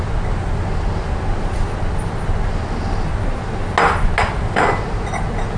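Three quick sharp knocks of hard kitchenware, clinking and ringing briefly, about four seconds in, over a steady low background rumble.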